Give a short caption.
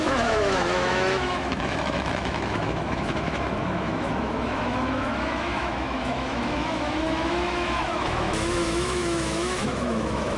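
Drift cars in a tandem battle.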